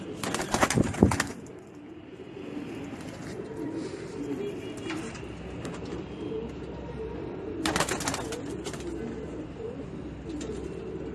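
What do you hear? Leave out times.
Teddy pigeons cooing continuously in a low, rolling murmur. Two brief loud noisy bursts cut across it.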